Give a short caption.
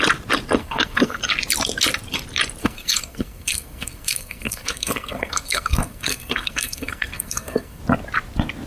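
Close-miked chewing of soft, broth-soaked spicy fish cake: a steady run of short, wet mouth clicks.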